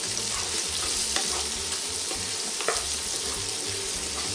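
Bacon, cooked pinhão (araucaria pine nuts) and grated carrot sizzling steadily in a frying pan while a wooden spoon stirs them, with a few light clicks of the spoon against the pan.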